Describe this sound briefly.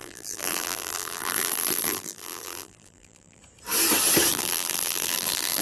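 The panel truck's motor working along a trail, its whine wavering up and down in pitch with the throttle.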